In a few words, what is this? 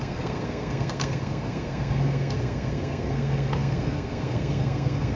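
hook latch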